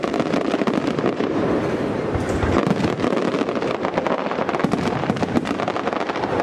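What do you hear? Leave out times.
Aerial fireworks display by La Rosa International Fireworks: a dense, continuous barrage of overlapping shell bursts and crackle, with no let-up.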